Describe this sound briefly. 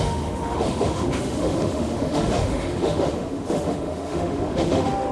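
Train running over a railway bridge, heard from inside the carriage: a steady rumble with the wheels clicking over the rail joints.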